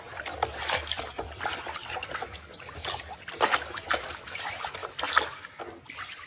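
Muddy water sloshing and splashing in a plastic basin as a hand scrubs a toy under the surface, with irregular splashes and trickling throughout.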